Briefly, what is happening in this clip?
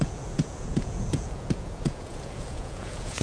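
A tarp stake being hammered into the ground.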